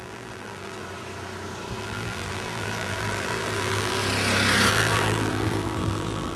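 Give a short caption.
Rail traffic.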